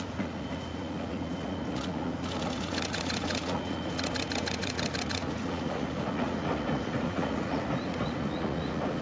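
JNR Class C58 steam locomotive hauling a train across a steel bridge: a steady rumble with a fast rhythmic beat of exhaust and wheel clatter that comes and goes.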